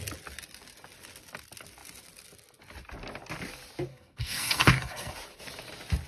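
Clear plastic film on a rolled diamond painting canvas crinkling and rustling as the canvas is handled and unrolled, faint at first and louder from about two-thirds of the way in.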